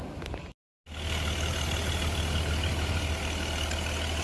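Diesel engine of a loaded steel cargo boat running steadily with a deep, even hum while its propeller churns the water at the stern. There is a brief dropout to silence about a second in.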